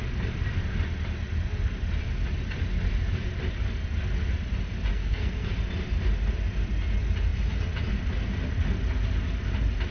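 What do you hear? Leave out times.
Freight train of covered grain hopper cars rolling past: a steady low rumble of steel wheels on rail.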